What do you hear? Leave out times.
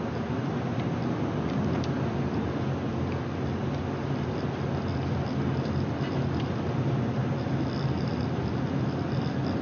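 A car driving, with steady road and tyre noise and a low engine rumble.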